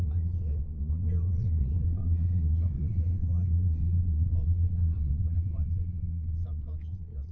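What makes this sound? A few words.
car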